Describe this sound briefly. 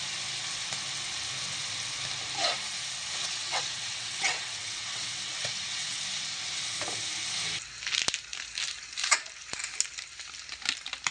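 Ground pork, ham and mushrooms frying in a pan: a steady sizzle with a few sharp clicks of stirring.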